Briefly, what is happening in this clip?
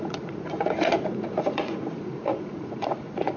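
Irregular sharp clicks and taps of hands handling and flexing the case of an Imation RDX USB docking station while it is being taken apart.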